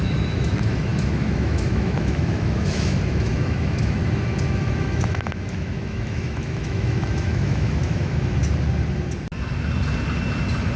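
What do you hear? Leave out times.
Heavy diesel engine running steadily, a low rumble, with scattered sharp clicks on top.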